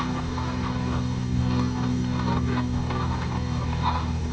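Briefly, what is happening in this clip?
Gloved hands handling a wire and a shop rag: faint scattered rustling over a steady low hum.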